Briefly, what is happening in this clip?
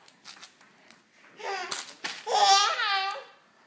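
A baby of about four months vocalising.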